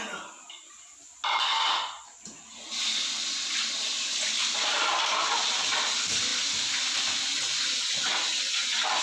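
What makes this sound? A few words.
running water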